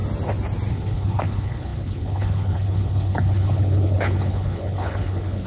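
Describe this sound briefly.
Steady high-pitched insect chorus from the forest.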